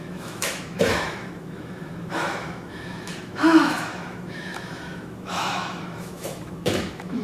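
A woman panting and gasping for breath between deep jump squats, with a short voiced gasp about three and a half seconds in. A few soft thumps of bare feet landing on an exercise mat come in between.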